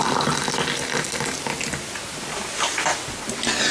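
Freshly boiled water poured from a kettle into a ceramic mug, the pour fading out over the first couple of seconds, with a few light clicks near the end.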